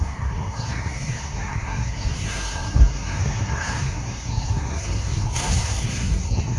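Outdoor tree-canopy ambience: small birds chirping in short high calls every second or two over a steady low rumble, with a single thump about two and a half seconds in and a brief crackling rustle near the end.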